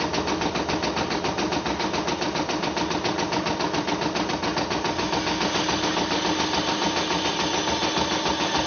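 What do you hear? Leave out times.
CNY E960 computerised embroidery machine stitching out a design.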